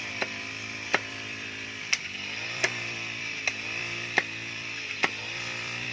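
Forged knife made from a lawnmower blade chopping chips off the end of a wooden stick held against a tree stump: about ten sharp chops, a little under a second apart.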